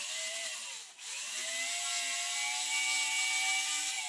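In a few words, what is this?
spray can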